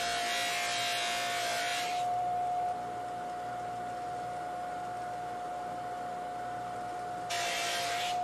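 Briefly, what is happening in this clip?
Bench buffer running with a steady whine. A Cuban-link chain is pressed against its spinning cloth buffing wheel several times, each time giving a rushing hiss.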